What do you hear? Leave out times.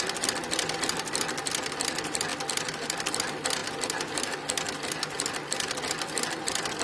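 Industrial shoe side-seam sole stitching machine running, a rapid, steady clatter of stitching as it sews around the edge of a sole.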